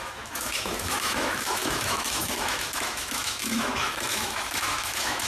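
Dogs' claws tapping and scrabbling on a hard tile floor as they wrestle and chase, with irregular thuds of paws and bodies.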